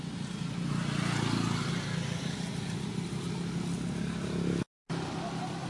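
Motor vehicle engine hum with traffic noise, swelling about half a second in and easing off. The sound cuts out for a moment about four and a half seconds in.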